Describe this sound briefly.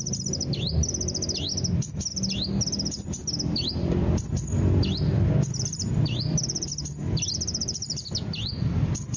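Sunbird calling over and over.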